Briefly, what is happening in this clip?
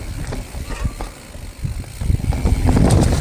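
Specialized Status 160 full-suspension mountain bike ridden along a dirt trail: tyres rumbling over the ground, with knocks and rattles from the bike and wind buffeting the microphone.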